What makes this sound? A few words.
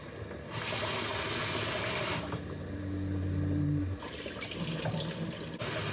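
water tap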